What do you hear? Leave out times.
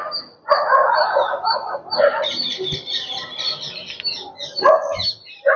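A dog barking and whining, on and off.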